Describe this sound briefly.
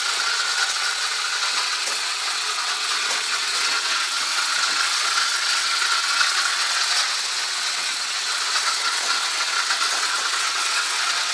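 Small kit-built electric motor on a toy boat running steadily, with a hissing buzz and a faint wavering whine.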